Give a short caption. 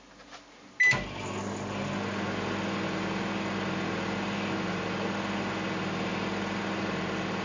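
LG microwave oven.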